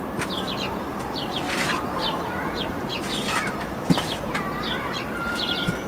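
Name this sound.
bird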